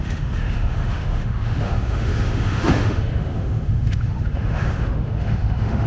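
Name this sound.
ocean waves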